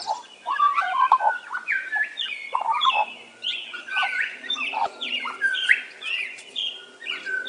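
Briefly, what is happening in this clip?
Australian magpie singing: a long, nearly unbroken warbling run of quick notes that slide up and down in pitch.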